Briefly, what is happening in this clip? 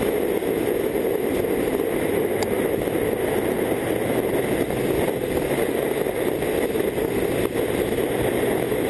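A BMW K1600GT's inline-six engine at steady road speed, under a heavy rush of wind on the microphone.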